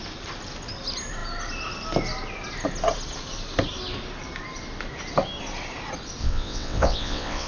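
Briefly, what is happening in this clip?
Knife slicing raw kidneys on a wooden cutting board, the blade knocking on the board at irregular intervals, with small birds chirping throughout.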